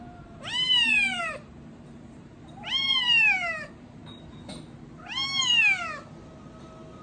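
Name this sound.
cat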